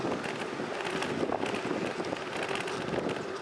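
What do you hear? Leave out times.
Wind buffeting the microphone of a moving bicycle, with the rush of its tyres on a paved path and a steady hum underneath.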